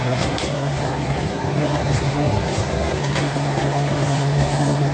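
Electric fan running with a steady hum, with light crinkles of plastic packaging being handled now and then.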